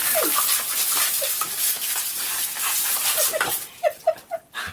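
Garden hose jet nozzle spraying with a steady hiss while a puppy lets out short, high yelps and whines at the water. The spray cuts off a little before the end, leaving a few sharper yelps.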